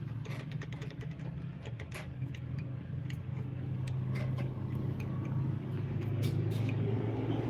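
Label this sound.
vehicle engine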